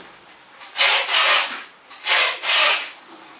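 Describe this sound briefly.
Handling noise.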